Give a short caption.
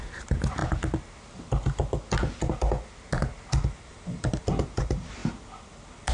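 Typing on a computer keyboard.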